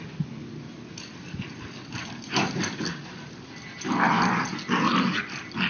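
Two dogs playing, with short rough growls coming in bursts: one a little under two and a half seconds in, and louder ones about three and a half to five seconds in.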